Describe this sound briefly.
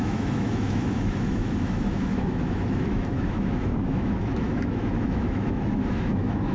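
Wind and road noise rushing over a bike-mounted action camera's microphone while riding at race speed in a pack of cyclists: a loud, steady low rumble.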